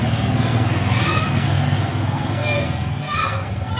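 A steady low mechanical drone, with a few high-pitched children's calls in the background about a second in and again near the end.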